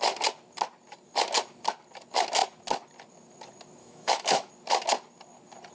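Nerf Fortnite BASR-L bolt-action blaster being worked: sharp plastic clacks in quick groups of two or three, about a dozen in all, with a pause of over a second just past the middle.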